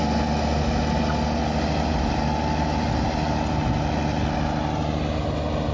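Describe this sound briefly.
Ford TW-25 tractor's straight-piped six-cylinder turbo diesel working under load, pulling a four-furrow Kverneland plough.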